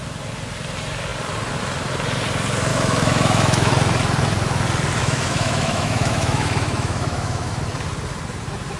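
A motor vehicle, likely a motorbike, passes nearby: its engine hum and road noise swell to a peak about three and a half seconds in, then fade away.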